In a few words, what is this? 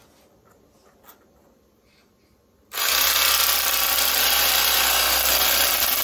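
electric fillet knife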